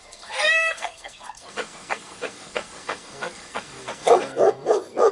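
Chickens clucking, with one drawn-out hen call about half a second in, then a dog barking loudly in quick succession near the end.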